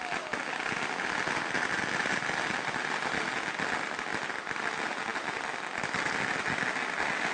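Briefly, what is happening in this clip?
Fireworks lance-work sign burning with a steady fizzing hiss and crackling.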